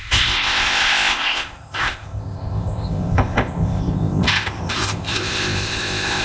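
Cordless impact wrench hammering on a steering rack mounting bolt: a burst of about a second, several short bursts, then running steadily near the end as the loosened bolt spins out.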